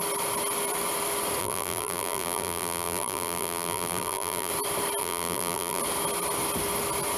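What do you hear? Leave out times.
Running noise of an electric suburban local train heard from inside the coach: a steady rumble of wheels on rail with a steady motor whine on top, and scattered light clicks.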